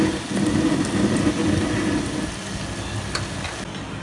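A spatula stirring cooked chicken pulao rice in a pot on the stove: a soft rustling and light sizzling that eases off about two and a half seconds in.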